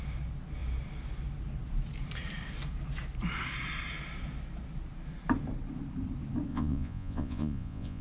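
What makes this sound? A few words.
metal parts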